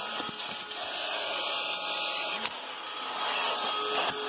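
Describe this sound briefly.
Vacuum cleaner running steadily on a car's floor carpet, a continuous motor whine over the suction noise.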